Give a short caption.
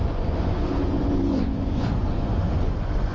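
Motorcycle riding on a road: the engine runs continuously, its pitch rising and falling as the revs change, with road and traffic noise around it.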